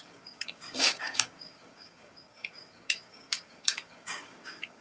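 Cable plugs and wires of a USB VHS-to-DVD converter being handled and fitted together: a string of irregular sharp clicks and taps.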